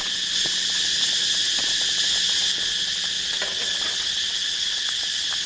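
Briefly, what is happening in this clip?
Loud, steady chorus of insects: a continuous high buzzing drone with no pauses.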